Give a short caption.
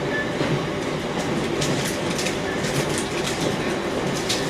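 JR East E721-0 series electric train running steadily on the rails, heard from inside the car: an even rumble of wheels on track with scattered light clicks.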